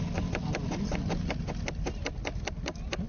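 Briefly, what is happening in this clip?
Kitchen knife slicing an onion on a plastic cutting board.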